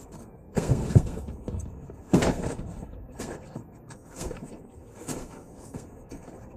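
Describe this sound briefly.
Hands and forearms striking and brushing against a homemade, duct-tape-wrapped Wing Chun dummy.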